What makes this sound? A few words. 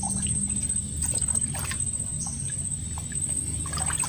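water splashing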